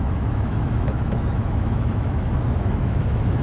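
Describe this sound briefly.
Steady low hum of an idling diesel semi-truck engine over a continuous rushing noise.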